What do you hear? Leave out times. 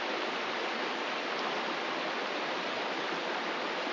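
Shallow, rocky mountain creek rushing steadily over stones and small rapids.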